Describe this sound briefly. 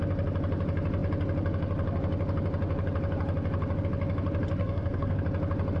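A boat's inboard engine running steadily under way at a constant speed, an even, unchanging drone.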